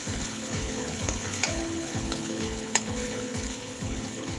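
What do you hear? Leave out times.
Chopped onions and ginger-garlic paste sizzling steadily in hot ghee in a steel pan.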